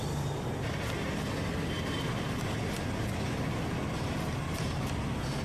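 Steady low rumble of street traffic. From about half a second in, irregular sharp taps of a knife chopping shredded cabbage against a wooden board.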